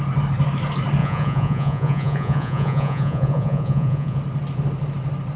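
Fishing boat's engine idling steadily: a low hum with a thin higher tone above it, and light irregular ticks over the top.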